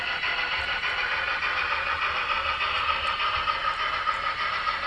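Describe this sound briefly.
Sound decoder of an N scale BLI USRA steam locomotive model (Paragon 3 DCC) playing its steam running sounds through the model's small onboard speaker while the train runs, fading slowly as it moves away.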